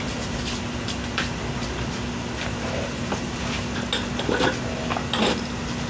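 Light metallic clinks and rattles from an IronMind Rolling Thunder handle and its clip as the handle is gripped and shifted on the loaded pin, loudest a little after four seconds in and again about five and a half seconds in. A steady low hum runs underneath.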